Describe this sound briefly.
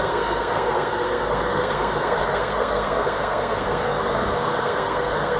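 Steady mechanical hum, like a small motor running, unbroken throughout.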